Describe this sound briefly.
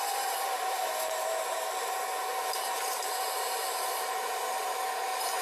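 Oxy-fuel gas cutting torch hissing steadily as it cuts a circle out of a steel wheel centre, with a steady whistling tone running under the hiss.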